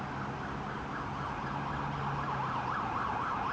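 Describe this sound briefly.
Steady trackside din of traffic and rail noise.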